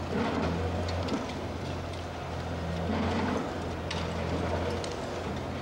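Demolition excavator's diesel engine running steadily, with intermittent crunching and clattering of concrete and debris as its hydraulic crusher bites into the building, and a sharp crack a little past three and a half seconds in.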